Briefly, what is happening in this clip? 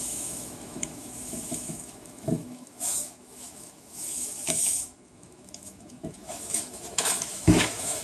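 Reagent powder shaken from a torn paper packet into an open plastic bottle.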